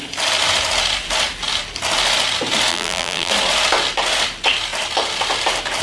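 Many camera shutters clicking in rapid bursts, a dense crackling clatter from press photographers during a handshake photo op.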